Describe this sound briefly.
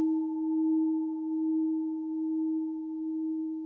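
A singing bowl (meditation bell) ringing out after being struck.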